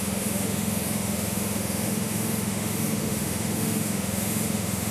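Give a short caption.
Gravity-feed spray gun hissing in repeated bursts as primer is sprayed, over the steady hum of a running air compressor motor.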